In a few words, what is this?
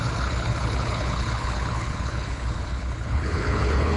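truck engine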